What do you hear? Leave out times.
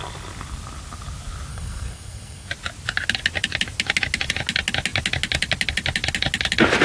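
Hot water poured from a Jetboil stove cup into a ceramic mug.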